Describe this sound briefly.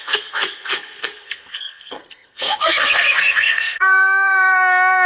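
Rapid, high-pitched laughter in two runs of quick short bursts.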